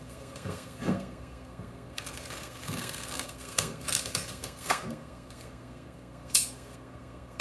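Scissors cutting through packing tape on a cardboard box: a series of irregular snips, scrapes and crackles, over a faint steady hum.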